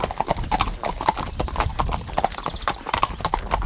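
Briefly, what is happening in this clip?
Hooves of several horses walking on a tarmac lane.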